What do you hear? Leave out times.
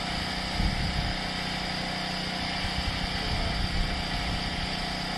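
A small engine running steadily at constant speed, with a few short knocks over it.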